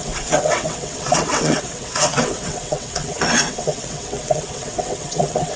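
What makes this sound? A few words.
knife chopping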